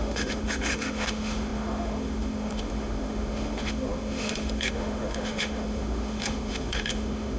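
Steak knife sawing back and forth through a tough steak, with irregular scrapes and clicks of knife and fork on a ceramic plate and one sharp clack about seven seconds in. A steady low hum runs underneath.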